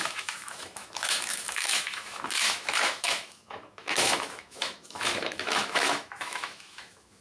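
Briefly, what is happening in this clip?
Rustling and crinkling of a stiff paper sheet and canvas in irregular crackles as a folded diamond-painting canvas is opened out and its protective paper cover lifted off.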